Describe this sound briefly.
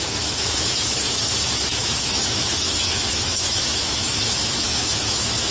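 Steady rain falling on garden plants: a continuous hiss with scattered sharper drop taps.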